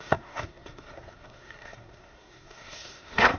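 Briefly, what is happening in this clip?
Notebook paper pages being flipped and handled: a series of brisk rustles.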